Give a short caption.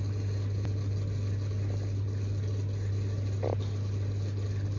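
Aquarium filter pump humming: a low, steady, unchanging hum, with a few faint clicks.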